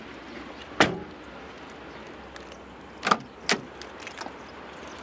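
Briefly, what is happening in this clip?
Car door handled and opened: a few sharp latch clicks and knocks.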